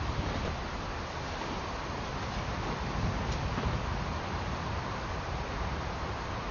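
Steady low wind rumble on the microphone outdoors in snow. A few faint crunches of boots on packed snow come in the first few seconds, then stop as the walker halts.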